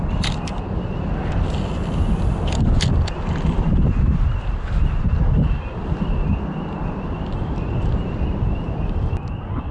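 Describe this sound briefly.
Wind rumbling on the microphone.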